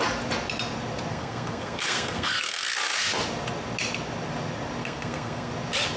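Ratchet wrench turning the motor-mount bolts on the side of a small-block Chevrolet V8 block, in several short ratcheting bursts, the longest near the middle.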